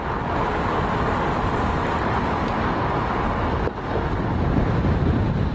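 Road and wind noise of a moving vehicle, steady throughout, with a short break about three and a half seconds in.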